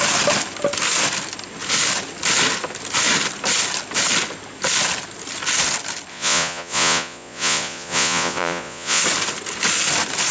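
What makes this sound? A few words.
broom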